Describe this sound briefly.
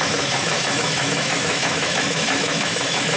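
Hightex 7373BP heavy-duty spiral sewing machine running steadily, its needle stitching rows through a thick stack of cotton cloth to build a buffing wheel. A continuous, fast mechanical clatter with a strong hiss.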